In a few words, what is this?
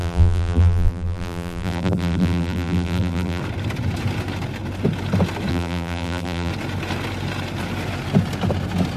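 rain on car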